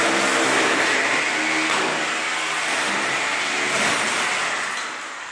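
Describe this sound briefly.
Electric angle grinder cutting into water-damaged ceiling plaster, running loud and steady.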